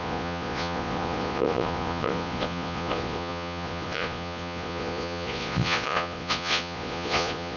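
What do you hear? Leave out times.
Wooden loaf soap mold, filled with soap batter, knocked down again and again on a tabletop.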